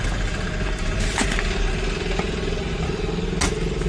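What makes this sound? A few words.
desoldering pump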